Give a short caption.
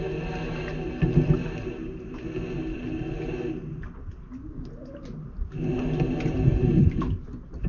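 Fishing reel being cranked to retrieve the line, right beside the microphone: a steady gear whir in two stretches with a short pause between.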